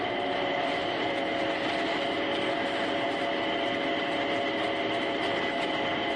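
Changi Airport Skytrain, a rubber-tyred automated people mover, running along its guideway, heard from inside the car: a steady running rumble with several steady whining tones from the drive.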